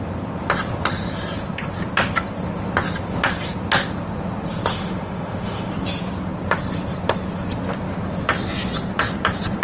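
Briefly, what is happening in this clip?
Chalk on a chalkboard as a diagram is drawn: short scratching strokes and sharp taps of the chalk against the board, coming in irregular clusters, over a faint steady low hum.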